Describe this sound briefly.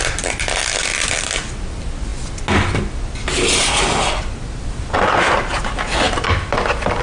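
Clear plastic blister packaging crinkling and crackling as it is handled and a small figure is pulled out of the tray.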